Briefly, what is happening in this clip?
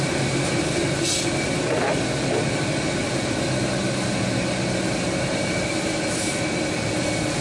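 Steady engine hum and road noise heard from inside a moving vehicle's cabin as its tyres run on a wet road, with a couple of brief hisses.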